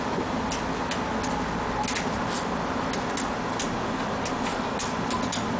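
Irregular light clicking of a Yorkshire terrier's claws tapping on a glass TV stand top as it paws and shifts its front feet, about fifteen sharp clicks unevenly spaced.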